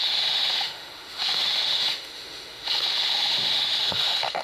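Airsoft electric gun firing three bursts of full-auto fire, a rapid mechanical buzzing rattle; the last burst is about twice as long as the first two.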